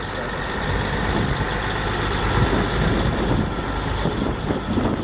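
Caterpillar 3406 diesel engine of a 1980 Oshkosh vacuum truck running steadily, getting a little louder after about a second.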